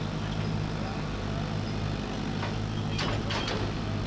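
Farm tractor engine running steadily at low revs as it slowly reverses a trailer, with three sharp clacks in quick succession about three seconds in.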